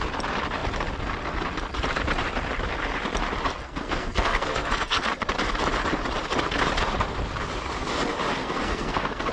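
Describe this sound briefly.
Mountain bike descending a snowy, rocky trail: a continuous rattle and clatter of the bike over rough ground, with many sharp knocks and tyre noise through the snow.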